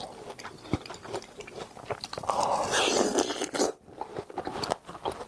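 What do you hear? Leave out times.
A person biting into and chewing watermelon (a yellow-rinded half-moon watermelon): wet, crunchy bites in several louder bouts, with steady crackly chewing between them.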